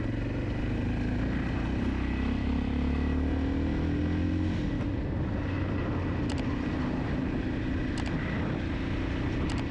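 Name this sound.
motorcycle engine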